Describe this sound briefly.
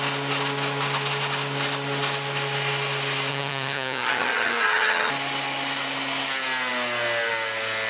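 Tool Shop 13-inch portable thickness planer running with a steady motor whine.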